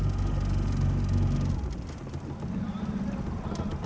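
Small boat's outboard motor running, a steady low hum that drops a little in level and turns rougher about two seconds in.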